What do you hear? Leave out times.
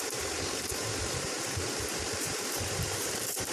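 A steady low hum under scattered soft knocks and faint ticks, as a newborn puppy is handled and shifted about on a laminate tabletop.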